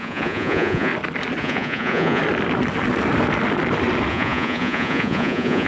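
Mountain bike's knobby tyres rolling over loose gravel and dirt: a steady crackling crunch with many small clicks and rattles.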